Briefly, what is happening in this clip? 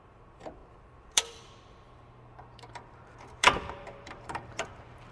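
Irregular metallic clicks, taps and clinks of hand tools working against a Brembo brake caliper while prying at the pad-retaining spring, a few strikes ringing briefly. A faint steady hum runs underneath.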